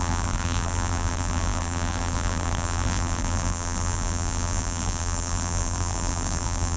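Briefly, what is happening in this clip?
Insects chirping outdoors.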